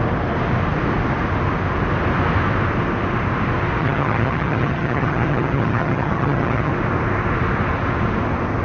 City Terrace Night 2
Night in Athens from a terrace. This is the stereo version of a DMS recording.
night, bus, field-recording, traffic, ambience